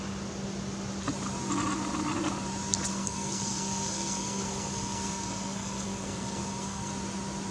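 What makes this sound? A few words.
zoom motor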